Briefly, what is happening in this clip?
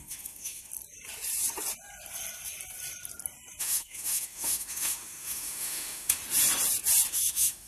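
Hands and a plastic bag of margarine rubbing and scraping over the inside of an aluminium baking tin, with crinkling plastic and light knocks on the metal.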